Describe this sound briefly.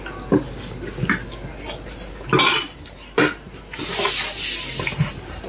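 Spoon and cutlery clinking and knocking against dishes during a meal, in scattered single clicks.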